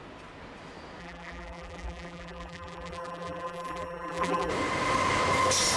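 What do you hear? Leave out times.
Freight train of hopper wagons passing close by at speed. The noise builds as it approaches, is loudest while the front passes.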